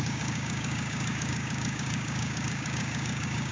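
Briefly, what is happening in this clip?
Volkswagen Group TDI PD (Pumpe-Düse unit-injector) diesel engine idling steadily with a regular diesel clatter.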